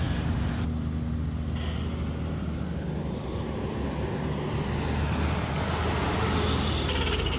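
Heavy diesel truck engines running steadily as trucks pass on the road, a continuous low hum of engine and tyre noise.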